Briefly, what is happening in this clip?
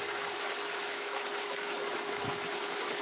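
Shallow rocky stream trickling and running over stones, a steady even rush of water, with a faint constant hum underneath.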